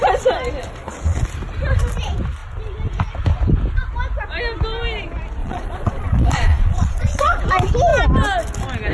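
Voices at a playground, among them short calls from a young child, over a steady low rumble on the microphone.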